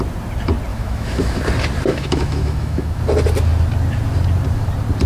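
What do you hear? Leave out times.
Sharp plastic clicks and knocks as a pry tool works at the push tabs of a louvered plastic vent in a pickup's rear cab wall.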